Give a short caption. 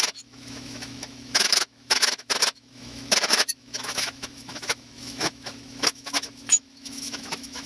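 Body hammer striking the steel of a dented classic-car fender against a dolly: an irregular series of sharp metallic blows, some in quick clusters, as the dent is roughed out. A steady low hum runs underneath.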